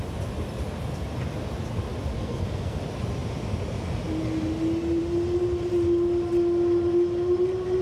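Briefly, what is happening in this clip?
Narrow-gauge steam locomotive pulling away with its train.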